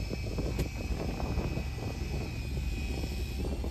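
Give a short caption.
Charter fishing boat's engine running steadily, a low rumble with wind on the microphone.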